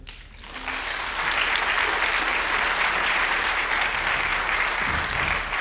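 An audience applauding, the clapping building over the first second into steady applause.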